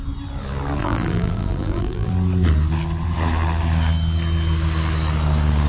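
Blade Fusion 550 electric RC helicopter in flight. Its main rotor and motor make a steady droning whine, and the tone sweeps up and down as the helicopter moves about.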